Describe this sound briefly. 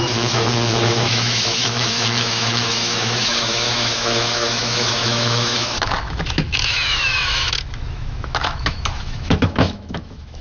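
Electric pressure washer running.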